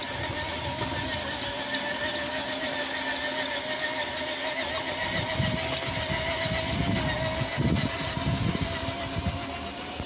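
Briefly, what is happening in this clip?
Radio-controlled model semi-truck's electric motor and gearbox whining steadily as it pulls a loaded dump trailer, the pitch wavering slightly.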